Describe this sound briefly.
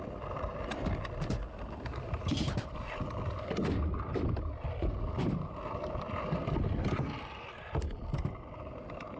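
Stunt scooter wheels rolling over skatepark ramps and concrete, with repeated sharp clacks and knocks from the deck and wheels hitting ramp edges and landing, heard close from a rider-mounted camera.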